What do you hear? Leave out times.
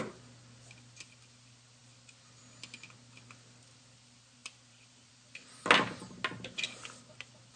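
Small flush cutters snipping the wire leads of a toroid transformer on a circuit board.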